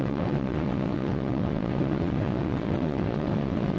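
Steady road and wind noise inside the cabin of a Hyundai Tucson plug-in hybrid cruising on the highway at about 60 mph, a constant low rumble with no change.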